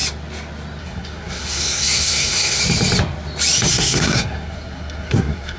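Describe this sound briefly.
Cordless drill/driver running in three short bursts, its motor whine rising as it spins up each time, driving screws to fix an exhaust fan's mounting into a plywood wall.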